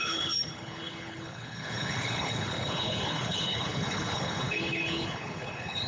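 Congested road traffic with car and motorbike engines, and vehicle horns honking: a short loud toot at the start and another near the end.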